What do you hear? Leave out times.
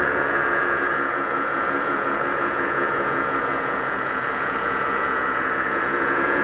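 Paramotor engine and propeller running steadily in flight, heard close from the pilot's own camera.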